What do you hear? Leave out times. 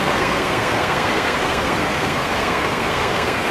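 Wind blowing through trees: a steady rush of rustling leaves and branches, even in level with no distinct gusts.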